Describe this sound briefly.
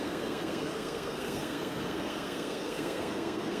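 New York City subway train passing on the far track, gaining speed. Its wheels rumble on the rails with squeals and a slowly rising high whine.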